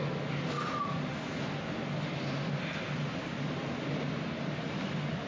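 Steady gym room noise with a short grunt from a powerlifter bracing under a heavy barbell back squat just after the start, and a brief faint ping about half a second in.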